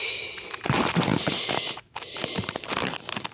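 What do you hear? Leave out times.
A cat sniffing at close range in a few short breaths, with small clicks.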